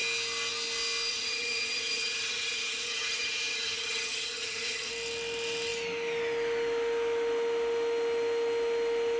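SIP 01332 10-inch cast iron table saw with its 2200 W motor running, cross-cutting a sheet of MDF with the dust extractor on. The cutting noise dies away about five and a half seconds in and the blade runs on freely with a steady whine, until the sound cuts off near the end.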